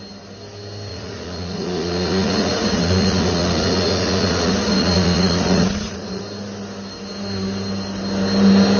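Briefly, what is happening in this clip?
Eureka PowerSpeed upright vacuum cleaner running on carpet with a steady motor hum.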